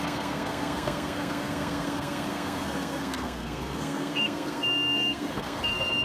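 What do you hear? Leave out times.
Kubota SVL75-2 compact track loader's turbocharged four-cylinder Kubota V3800 diesel running steadily as the machine drives around.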